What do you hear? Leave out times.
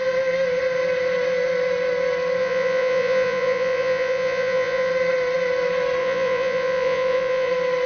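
FPV racing quadcopter's four 2205 2300KV brushless motors and propellers spinning up.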